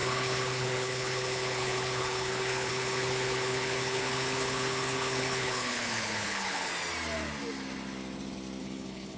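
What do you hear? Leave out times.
Small two-stroke engine of a handheld Ochiai tea harvester running.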